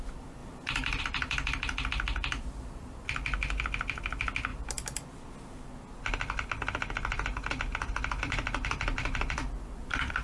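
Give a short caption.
Typing on a Drop ALT mechanical keyboard with lubed, filmed Drop Halo Clear tactile switches and MT3 keycaps, in fast runs of keystrokes broken by short pauses. The spring ping typical of these switches is gone after a swap to 65 g TX springs.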